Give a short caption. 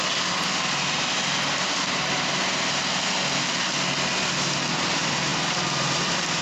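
TFVJ forest mulcher's hammer rotor spinning on a tractor and shredding brush and small trees, over the tractor engine running steadily under load. The engine note wavers a little as the load changes.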